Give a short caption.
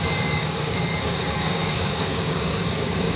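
Sawmill band saw running and cutting through a log as workers push it along the table into the blade: a steady mechanical whir with a strong hiss that swells and eases a little as the cut goes on.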